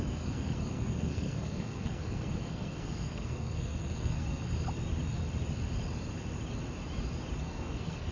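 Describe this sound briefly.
Shallow river water flowing and lapping as a steady low rush.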